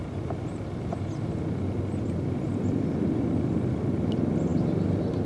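Steady low rumbling noise that swells a little in the middle, with faint high chirps and a few soft ticks scattered through it.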